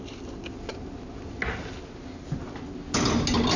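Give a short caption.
Cooked rice being scooped out of an enamelled pot, with a few sharp knocks of the spoon against the pot.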